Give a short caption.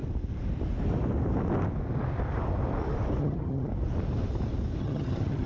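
Wind buffeting the microphone of a camera carried at speed down a groomed ski slope: a loud, continuous, rumbling rush that swells and dips a little.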